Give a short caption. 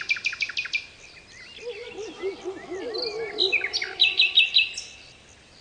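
Several songbirds singing.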